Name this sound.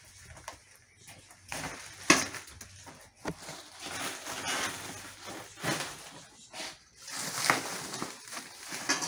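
sacks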